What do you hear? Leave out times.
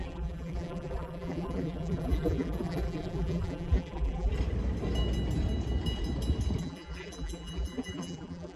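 Train running on the rails, a steady rumble with a few sharp knocks from the wheels.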